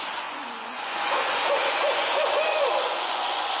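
An owl hooting, a quick run of short hoots in the middle, over a steady hiss.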